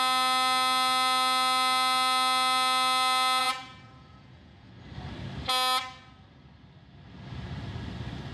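Vietnamese railway locomotive air horn: one long, loud, steady blast that cuts off sharply just under four seconds in. A quieter rumble follows, then a short toot of the same horn about two seconds later, and the rumble again.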